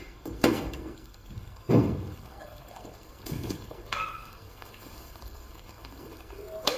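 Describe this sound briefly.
Metal ladle knocking against the sides of a stainless steel pot while stirring fish pieces in a thick spice paste.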